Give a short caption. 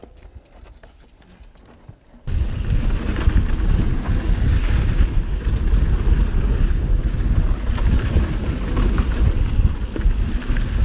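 Mountain bike riding down a rough trail.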